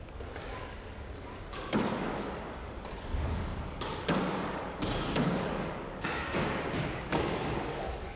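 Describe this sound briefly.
Squash rallies.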